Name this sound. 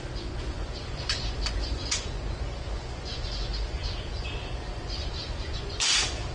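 air rifle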